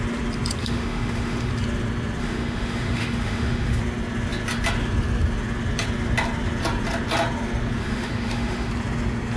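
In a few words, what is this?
air conditioner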